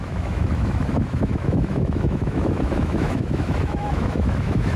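Strong wind buffeting the microphone in a loud, low rumble, over surf washing against the rocks.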